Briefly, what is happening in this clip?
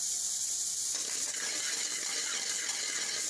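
Sliced red onion and garlic sizzling in hot oil in an aluminium frying pan, with a metal spatula clicking and scraping against the pan as it is stirred.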